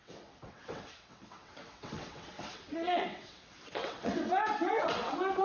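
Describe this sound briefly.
Knee hockey on a wooden floor: a busy run of sharp clacks and knocks from mini sticks.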